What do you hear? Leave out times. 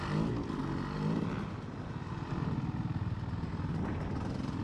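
Off-road vehicle engine running throughout.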